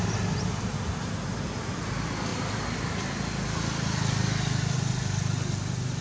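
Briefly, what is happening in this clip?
Road traffic.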